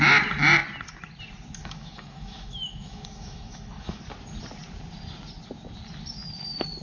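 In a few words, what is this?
duck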